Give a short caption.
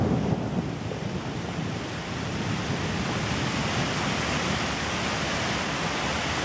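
Hail and rain pelting down hard on parked cars and pavement during a thunderstorm, a dense steady hiss of impacts.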